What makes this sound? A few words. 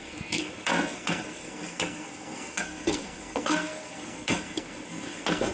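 stirring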